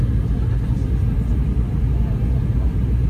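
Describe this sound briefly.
Steady low rumble of an airliner's engines and airflow heard from inside the passenger cabin.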